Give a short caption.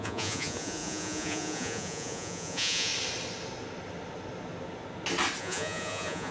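Flush cycle of a Metro-North M7 railcar's stainless-steel toilet.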